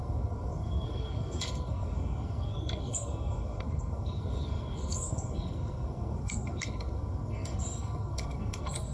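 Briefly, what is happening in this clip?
Small birds chirping over a steady low background rumble, with a few sharp clicks from a plastic utility knife and a screwdriver being handled.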